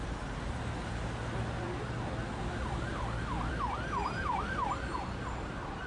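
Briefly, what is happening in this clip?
Emergency vehicle siren in fast yelp mode.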